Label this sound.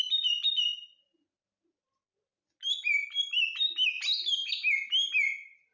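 leafbird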